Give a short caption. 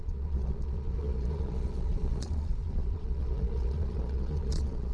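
Wind rushing over a bike-mounted action camera's microphone while riding at speed, a steady loud rumble, with scattered small clicks throughout.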